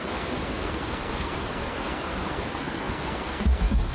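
Steady, even background hiss with no distinct events, then a few loud low bumps and rumbles near the end as the camera is handled and moved.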